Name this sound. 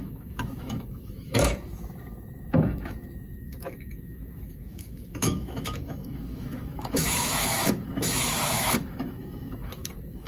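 label applicator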